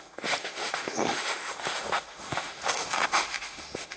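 Handling noise from the recording phone as it is picked up and moved: irregular knocks, rubs and rustles. There is a sharp knock about a second in and a cluster of knocks around three seconds.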